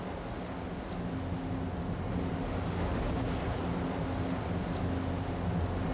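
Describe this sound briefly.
Game-fishing boat under way at trolling speed: a steady low engine hum beneath the rush of its churning wake, with wind buffeting the microphone.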